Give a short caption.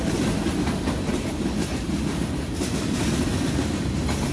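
Freight train cars rolling past close by: a steady rumble of steel wheels on the rails with clickety-clack over the rail joints.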